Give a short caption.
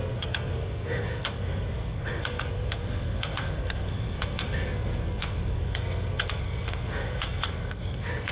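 Mountain bike on a steep climb.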